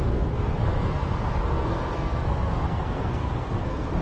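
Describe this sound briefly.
Steady city traffic noise heard from a bicycle ride, under a strong low rumble on the microphone.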